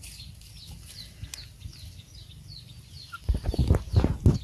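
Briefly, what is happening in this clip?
Puppies eating from a bowl.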